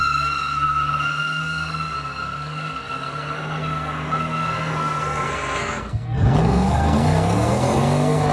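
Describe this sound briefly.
A car's engine held at high revs in a burnout, with tires squealing.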